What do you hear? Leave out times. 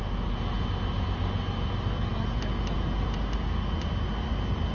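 City bus in motion: steady engine and road noise.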